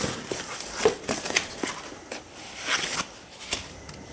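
A cardboard shipping box being unpacked by hand: flaps pushed back and a white packing sheet lifted off the contents, giving irregular rustling and scraping with light taps and clicks.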